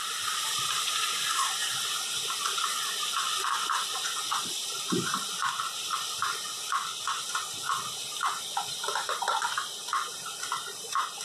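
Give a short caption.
Onions and tomatoes simmering in water in a stainless steel pot.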